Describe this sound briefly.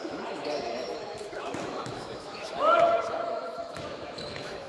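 Basketball game in a large gym hall: the ball bouncing on the hardwood floor among players' shouts and calls, echoing off the walls.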